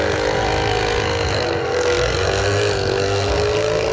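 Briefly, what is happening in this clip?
Car engine held at high revs through a burnout, its pitch wavering up and down as the throttle is worked, with the rear tires spinning in a cloud of tire smoke.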